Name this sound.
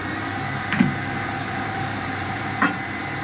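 wood block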